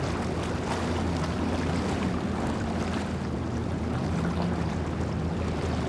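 Center-console motorboat's engine running steadily at speed, a low drone over a steady hiss of wind and water.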